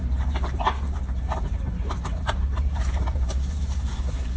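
Hands scrubbing a baby monkey's soapy, wet fur, heard as scattered short rubbing sounds over a steady low hum.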